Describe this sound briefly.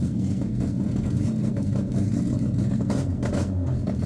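Naturally aspirated drag-racing car engine running loudly at a fairly steady speed, its pitch wavering slightly.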